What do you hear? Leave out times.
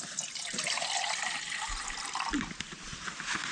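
Water being poured and splashing into a pot or container, with scattered clicks and knocks of camping gear being handled.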